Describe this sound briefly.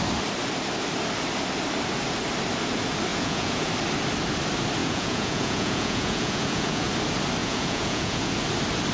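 Floodwater spilling over a hydroelectric dam: a loud, steady rush of water.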